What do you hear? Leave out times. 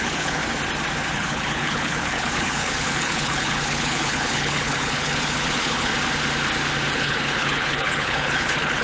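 Ford F550 utility truck's 6.8-litre V10 engine idling steadily.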